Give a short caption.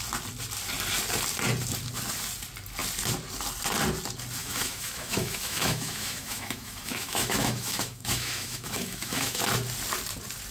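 Plastic bubble mailer crinkling and being torn open by hand, a dense crackle broken by sharp snaps.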